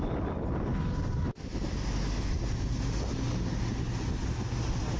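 Wind buffeting the microphone of a rider on a moving two-wheeler, over steady road and engine noise. The sound drops out for an instant about one and a half seconds in.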